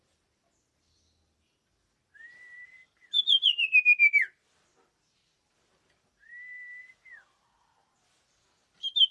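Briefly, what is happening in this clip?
Common iora (cipoh) whistling.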